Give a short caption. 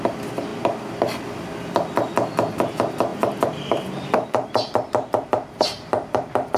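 Chef's knife slicing garlic cloves on a plastic cutting board.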